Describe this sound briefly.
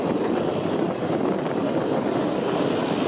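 Twin turboprop engines of a de Havilland Canada DHC-6 Twin Otter floatplane running steadily as it taxis away on the water: a steady propeller drone with a faint high whine above it that wavers in pitch.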